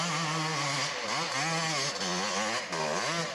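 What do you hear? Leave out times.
A 250cc ATV engine revving hard under load up a steep dirt hillclimb, its pitch constantly rising and falling as the throttle is worked.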